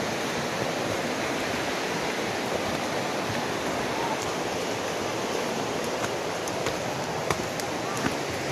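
Steady rushing of flowing water from a nearby mountain stream, with a few light crackles of footsteps on the leafy dirt trail in the second half.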